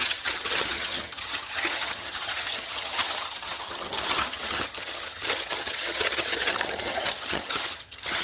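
A sleeve of graham crackers being crushed by hand inside its wrapper: continuous crinkling of the packaging and crunching of the crackers, with a brief lull about seven and a half seconds in.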